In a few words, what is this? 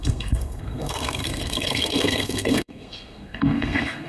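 food mashing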